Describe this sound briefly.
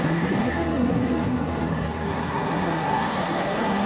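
First Great Western Class 165 Turbo diesel multiple unit pulling out close by, its underfloor diesel engines running with a steady hum.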